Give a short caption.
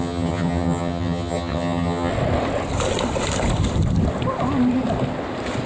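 Wind gusting across the microphone in uneven low rumbles, over water sloshing against the harbour quay.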